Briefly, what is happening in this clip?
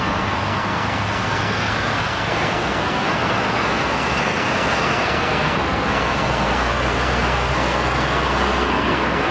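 Steady road traffic with cars, vans and articulated lorries driving round a roundabout: tyre noise and the low hum of diesel engines coming and going.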